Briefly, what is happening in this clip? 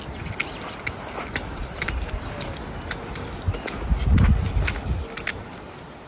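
Shears snipping thin plastic bird netting and zip-tie ends.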